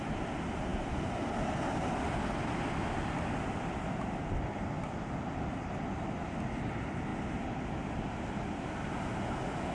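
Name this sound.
ocean waves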